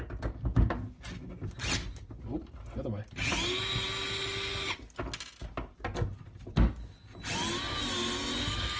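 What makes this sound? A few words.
electric screwdriver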